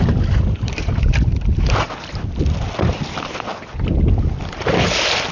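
Wind on the microphone and waves lapping against a small fishing boat, with a few scattered knocks and a brief rush of noise about four and a half seconds in.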